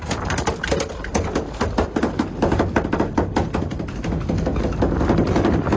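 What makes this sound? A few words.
fish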